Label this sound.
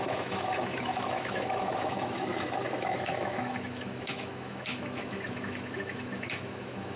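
tap water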